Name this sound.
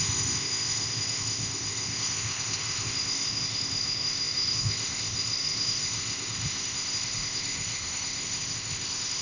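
jet engine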